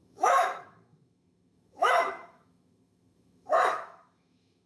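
Dachshund barking three times, about a second and a half apart: sharp, loud demanding barks for attention.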